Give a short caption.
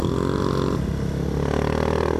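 Supermoto motorcycle engine heard onboard while lapping a track, its pitch repeatedly climbing under acceleration and dropping back as the rider shifts and brakes for corners.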